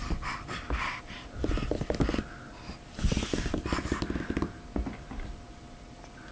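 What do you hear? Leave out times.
A baby's breathing, small grunts and short vocal sounds during tummy time, mixed with rubbing and scraping against the foam mat close to the microphone.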